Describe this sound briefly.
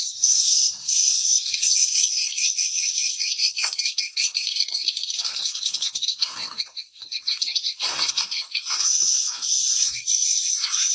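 Swiftlets calling: dense, continuous high-pitched twittering and chirping with a short bright note repeated over and over.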